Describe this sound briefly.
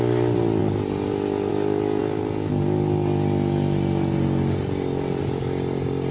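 Yamaha R15 V3's 155 cc single-cylinder engine running through an aftermarket R9 racing exhaust while riding.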